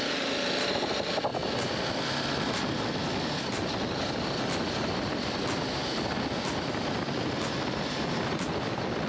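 BMW G310GS motorcycle's single-cylinder engine running steadily while being ridden, buried in a loud, even rush of wind and road noise.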